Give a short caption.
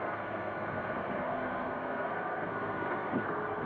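Hydraulic crawler excavator's diesel engine running steadily under load as the machine swings and lowers its boom.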